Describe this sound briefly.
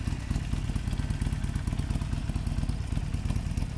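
A 2021 Harley-Davidson Sportster Iron 1200's air-cooled 1200 cc V-twin engine idling steadily through its stock exhaust.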